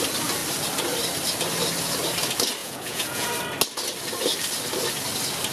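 Egg sizzling in a hot wok as a steel ladle stirs and scrapes through it, a steady frying hiss with a sharp knock about three and a half seconds in.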